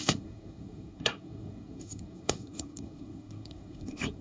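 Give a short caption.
Slime being handled: yellow jelly slime squeezed out of a small plastic jar and pressed by hand into a tray of slime.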